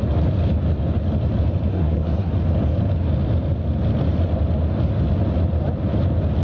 Recorded from inside a car going ~65MPH with a broken Skullcandy headset microphone. All windows were open.